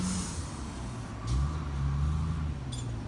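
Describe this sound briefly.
City transit buses driving past and pulling away in street traffic.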